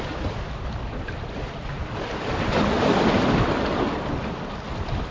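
Wind buffeting the microphone over a steady wash of sea noise, swelling louder about halfway through.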